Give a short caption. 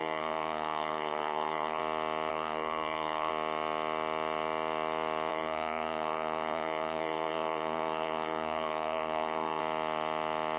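1947 HP Series I 3.5 cc two-stroke spark-ignition model aero engine running with its propeller at roughly 4,100 to 4,900 rpm.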